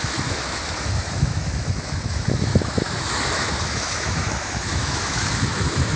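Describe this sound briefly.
Small waves breaking and washing over a pebble beach of the Black Sea.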